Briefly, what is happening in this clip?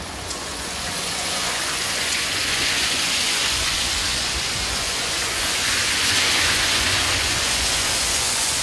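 Steady rushing noise of rain and traffic on wet roads.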